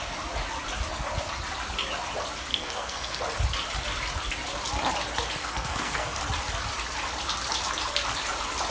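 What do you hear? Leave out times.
Tiered stone fountain running, water splashing and trickling steadily from its bowls into the basin, with fine drips. A few low bumps come through.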